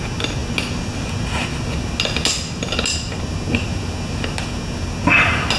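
Scattered small metal clicks and clinks of a wrench working on a pressure washer hose adapter fitting, most of them around the middle, with a short scrape near the end.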